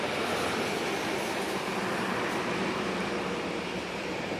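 Airbus A330-941 (A330neo) airliner's Rolls-Royce Trent 7000 turbofan engines running as it slowly turns on the runway before takeoff: a steady jet rumble and hiss with a faint low hum.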